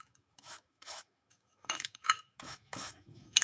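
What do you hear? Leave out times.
Silicone pastry brush dabbing and stroking warm syrup onto a soaked sponge cake in its tin: short, irregular brushing and tapping sounds.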